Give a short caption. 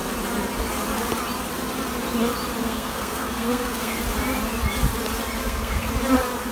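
Honeybees buzzing around a hive entrance: a steady hum of many bees, with single bees flying close past and a few brief low rumbles on the microphone.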